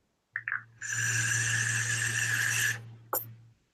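A draw on a vape: about two seconds of steady airy hiss with a faint whistle, air being pulled through the atomizer's airflow, after two short clicks. A single click follows near the end.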